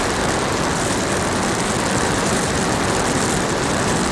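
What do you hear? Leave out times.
Electric motor and propeller of an HK Skipper RC seaplane running steadily, heard through the plane's own onboard keyfob camera with heavy wind rush.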